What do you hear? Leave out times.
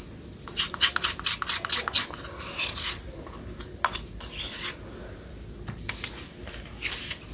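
Metal spatula scraping and tapping wet mounting stone in a mixing bowl and onto a cast.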